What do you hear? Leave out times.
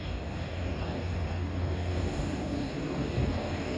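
JR West 117 series electric train running into the station.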